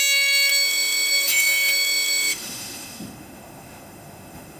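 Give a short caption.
A steady electric buzz, loud and evenly pitched, as 12 volts from a power probe is applied to the air-suspension compressor's vent-valve wire. A short buzz comes first.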